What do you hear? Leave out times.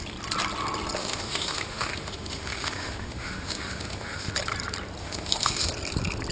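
Bait brine being poured from a plastic bottle over cut-plug herring in a small plastic cooler: a faint, steady pour with small splashes and trickles.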